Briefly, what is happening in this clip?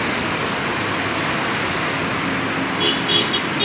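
Steady background traffic noise.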